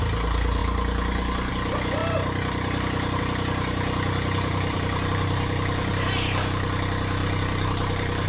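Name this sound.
car engine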